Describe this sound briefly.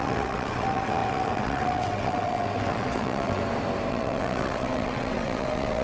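Tokyo Metro Series 06 train running, its Toshiba IGBT-VVVF inverter traction motors whining over the rumble of wheels on rail.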